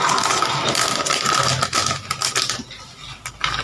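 A small plastic spice sachet crinkling and crackling in the hands as it is opened and emptied into a blender cup, with many sharp little crackles; it goes quiet a little under three seconds in.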